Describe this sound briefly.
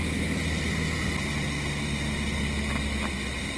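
Cessna 152's four-cylinder Lycoming engine and propeller droning steadily in cruise, heard inside the cabin with airflow hiss.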